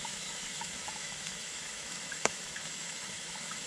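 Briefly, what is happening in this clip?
Bacon and sausages sizzling on a ridged griddle pan over a portable gas stove: a steady frying hiss.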